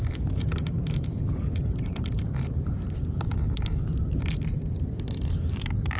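Steady low rumble with many small, scattered clicks and rustles as a small live baitfish is handled and hooked through the nose.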